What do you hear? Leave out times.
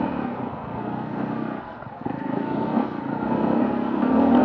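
Off-road motorcycle engine running under load on a rough trail.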